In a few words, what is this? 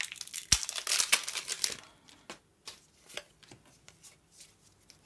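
booster pack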